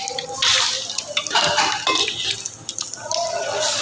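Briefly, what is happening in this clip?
Oil sizzling and crackling as a fritter deep-fries in a steel wok. A metal spatula scrapes and taps against the wok now and then.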